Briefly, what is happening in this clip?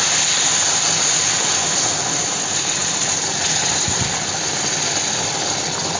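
Hot milk and water poured onto semolina roasted in ghee in a hot pan, hissing and sizzling loudly as the liquid hits the hot grains. The hiss slowly dies down.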